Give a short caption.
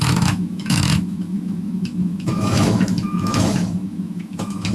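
Plastic buttons on Lego Powered Up remote controls clicking as they are pressed, irregularly and many times, over a faint steady hum.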